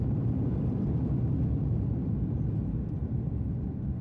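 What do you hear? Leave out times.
Airbus A330-200 turbofan engines in reverse thrust during the landing rollout, heard from inside the cabin.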